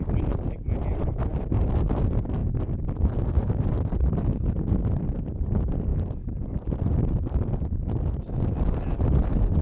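Strong gusty wind blowing across the camera microphone: a loud, low rumbling noise that swells and eases with the gusts.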